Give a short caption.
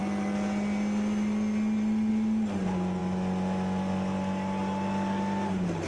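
Rally car engine under hard driving, heard from inside the cabin: the revs hold steady.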